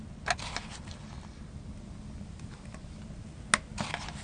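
Wooden spoon stirring cocoa in a metal pot: a few sharp clicks and knocks of wood against metal, about half a second in and again near the end, over a steady low hum.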